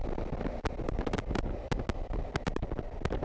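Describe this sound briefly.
Motorcycle under way: engine and heavy wind rumble on the microphone.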